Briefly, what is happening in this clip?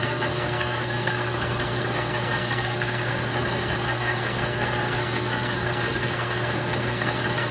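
Drill press motor running steadily with a low hum as a freshly sharpened twist drill bit cuts into mild steel with cutting oil, starting with no pilot hole.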